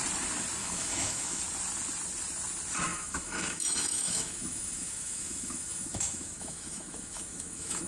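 Water at a rolling boil bubbling in a stainless steel pot, with one sharp click about two and a half seconds in and a quick rattle of clicks just after as a bundle of dry spaghetti goes into the pot, and one more click a few seconds later.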